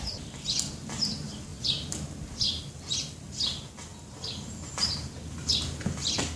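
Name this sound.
bird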